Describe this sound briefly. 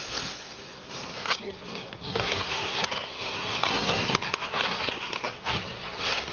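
Footsteps crunching and rustling through dry leaf litter and twigs, an irregular run of crackles and snaps.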